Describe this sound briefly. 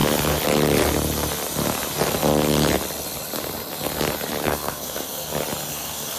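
Laser cleaning machine buzzing with a crackle as its beam ablates grime from the surface of a brick.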